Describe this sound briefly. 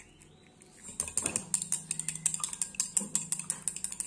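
Eggs being beaten with chopsticks in a glass mug.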